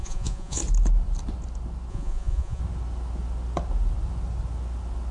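Several computer keyboard and mouse clicks in the first second and a half, then one more click near four seconds in, over faint room hum.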